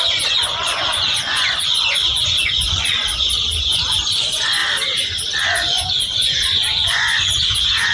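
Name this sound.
baby bird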